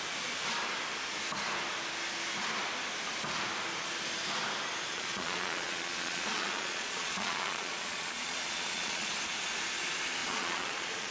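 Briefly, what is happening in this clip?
Soviet freight steam locomotive hissing steam.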